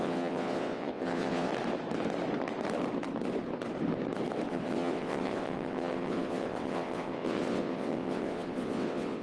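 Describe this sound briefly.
Fireworks going off in a dense, continuous barrage of bangs and crackling.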